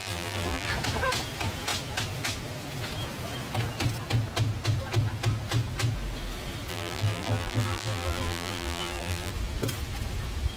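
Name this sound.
chopping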